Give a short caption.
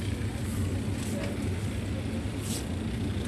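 Escalator machinery running with a steady low hum, with a few faint clicks over it.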